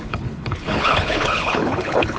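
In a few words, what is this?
water splashing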